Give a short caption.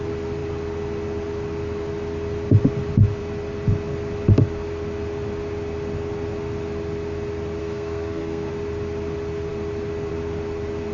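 Steady electrical hum with a few pitched tones.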